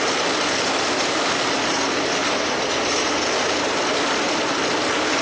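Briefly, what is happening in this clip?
Caterpillar excavator's diesel engine and hydraulics running steadily as it works a wick drain rig, which drives a steel probe into the ground.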